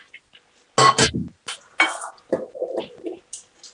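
An egg knocked against the rim of a glass mixing bowl to crack it: a few sharp clinks, the loudest about one and two seconds in, with softer shell and handling sounds between.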